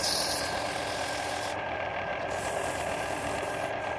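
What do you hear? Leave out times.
A small lathe starts up and runs steadily with a light whine while a wooden knob is finished on it, a cloth held against the spinning wood.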